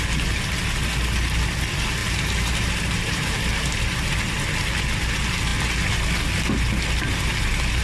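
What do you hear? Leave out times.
Hot cooking oil sizzling steadily in a karahi around frying chicken pieces and halved tomatoes.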